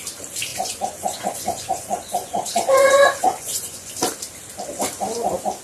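Chickens clucking faintly: a quick run of short clucks, one longer drawn-out call about three seconds in, then a few more clucks near the end.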